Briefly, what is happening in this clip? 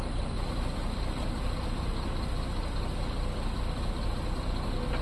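Diesel engine of a SANY crawler excavator running steadily under hydraulic load, its note rising and easing as it digs.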